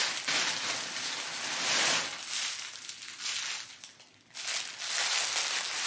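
Thin plastic polybags of packaged clothing items crinkling and rustling as they are handled and pulled from a delivery bag, with a brief pause a little past three and a half seconds in.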